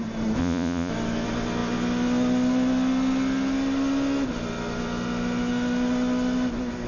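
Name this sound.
rally car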